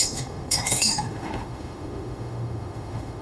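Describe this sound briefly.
Communion vessels, a chalice and glass cruets, clinking against each other and the altar as the altar is prepared at the offertory.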